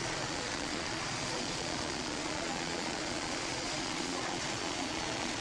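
ATR-72 turboprop engines and propellers running with a steady drone and hum, heard through the terminal's window glass.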